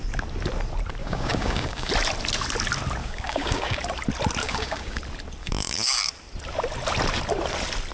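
Creek water sloshing with rustling and small knocks close to the microphone, then one loud, sudden splash-like hit about five and a half seconds in that lasts about half a second.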